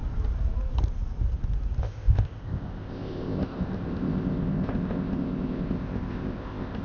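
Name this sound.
traffic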